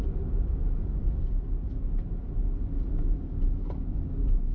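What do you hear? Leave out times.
Honda kei car on the move: its small 660 cc engine running under road and tyre noise, the engine note rising and dropping several times as it pulls and eases off.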